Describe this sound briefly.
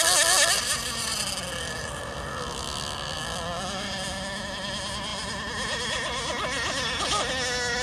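Nitro RC rigger boat's CMB .91 two-stroke glow engine running at speed, a high whine.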